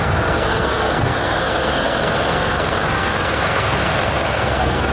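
Scooter moving along at a steady pace: a steady rushing noise with an unsteady low rumble, wind and riding noise on the microphone.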